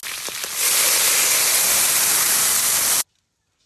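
Pig's trotters sizzling in hot oil in a large black wok: a loud, even hiss that dips briefly, comes back stronger about a second in, and cuts off suddenly just after three seconds.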